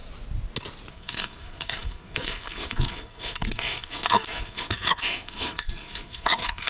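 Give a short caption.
A hoe blade chopping and scraping into stony earth: many sharp irregular strikes with the occasional brief ring where the metal hits a stone.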